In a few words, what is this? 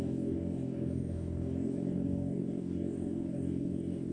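car exhaust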